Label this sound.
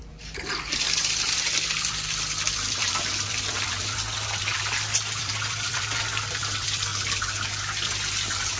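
running water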